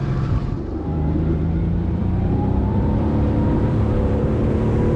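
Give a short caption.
Outboard motor of a fishing boat under way.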